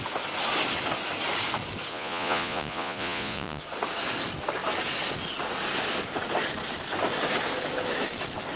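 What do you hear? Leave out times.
A 15-inch gauge steam locomotive pulling away slowly with its train.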